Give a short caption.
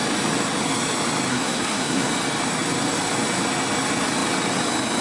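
Air ambulance helicopter running on the ground before take-off: a steady turbine whine over the rush of the engines and rotor.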